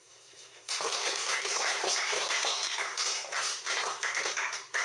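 A small audience applauding, breaking out suddenly about a second in and dying away near the end.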